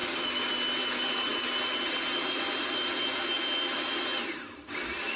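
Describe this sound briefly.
Electric blender blending a smoothie.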